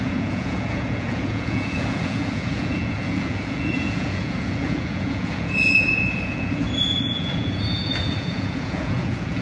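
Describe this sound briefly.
Intermodal freight train rolling through the station.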